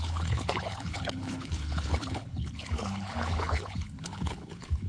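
Shallow muddy water sloshing and trickling, with small irregular splashes, as legs wade through it and a mesh net is handled in it.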